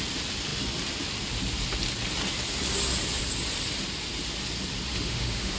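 Heavy tropical downpour drumming on the roof and windscreen of a moving car, heard from inside the cabin as a dense, steady hiss over a low rumble.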